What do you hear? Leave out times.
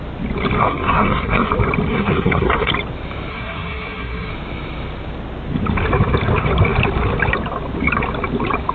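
Scuba regulator breathing underwater.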